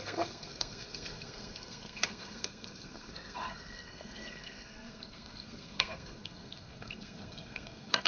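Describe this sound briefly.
Plantain slices frying in oil in a metal pan, a steady sizzle with scattered clinks and knocks of a spoon against the pan.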